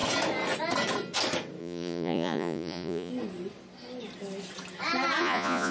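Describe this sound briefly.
Quick clinks and knocks of a measuring cup and kitchen items against a glass mixing bowl and the counter.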